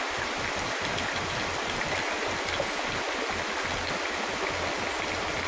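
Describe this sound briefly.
Steady rain falling, with scattered individual drops striking close by.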